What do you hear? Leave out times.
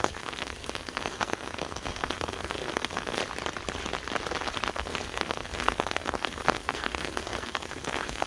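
Rain drumming on an open umbrella overhead: a steady, dense patter of drops with no pause.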